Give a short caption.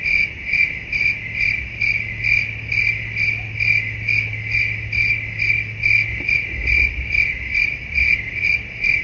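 Crickets chirping in a steady, even rhythm on one high, shrill pitch.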